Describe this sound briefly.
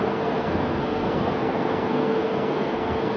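A steady mechanical hum: a constant mid-pitched tone over an even rushing noise, unchanging throughout.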